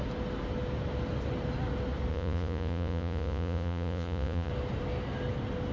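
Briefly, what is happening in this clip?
Steady jet airliner cabin noise in flight.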